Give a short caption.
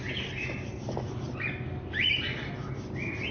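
Garlic cloves being rubbed back and forth on a flat metal grater in a wooden bowl of water: a steady scraping rasp. Short bird chirps come now and then over it.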